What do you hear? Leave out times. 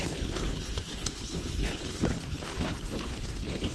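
Wood fire crackling in a steel fire bowl under a swing grill, with scattered sharp pops over a low steady rumble.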